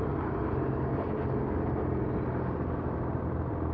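Ski-Doo Gen 4 850 snowmobile's two-stroke twin engine running steadily under way, a low even drone that holds the same pitch throughout.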